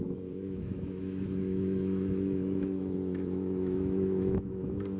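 Motorcycle engine running at steady revs as the bike rides its circuit. It grows louder over the first couple of seconds and dips briefly about four and a half seconds in.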